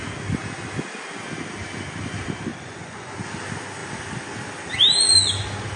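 Young macaque giving one short high squeak near the end, its pitch rising then falling; before it, only faint soft rustling.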